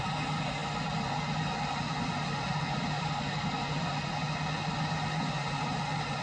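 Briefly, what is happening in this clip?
Propane camp stove burner running steadily at a high flame under a pot of water that is heating toward the boil.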